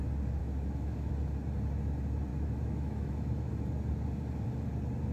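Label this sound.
truck engine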